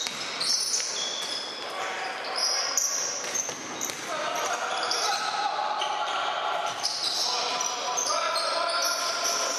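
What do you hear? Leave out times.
Basketball game in a large, echoing gym: the ball bouncing on the floor, shoes squeaking, and players' voices calling out.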